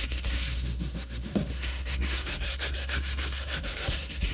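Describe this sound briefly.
Leather brush scrubbing a wet, cleaner-sprayed leather car seat.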